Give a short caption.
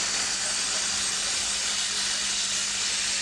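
Steam locomotive 3265 "Hunter" venting steam in a loud, steady hiss.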